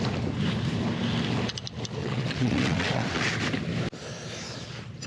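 Wind buffeting the microphone over sea and wave noise at a harbour seawall, with a steady low engine drone for the first second and a half and a few faint clicks.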